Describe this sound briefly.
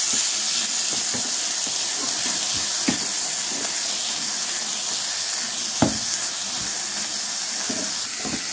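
Chopped vegetables sizzling in oil in a non-stick frying pan as they are stirred with a wooden spatula: a steady high hiss, with a few sharp knocks of the spatula against the pan.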